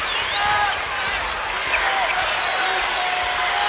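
Basketball being dribbled on a hardwood court over the steady crowd noise of a large arena.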